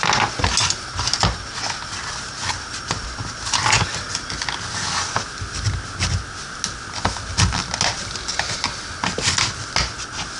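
Irregular sharp clicks, snaps and scraping of hard plastic as the housing of a Jeep airbag clock spring is pried apart with a thin pick, its small plastic welds cracking loose, over a faint steady hum.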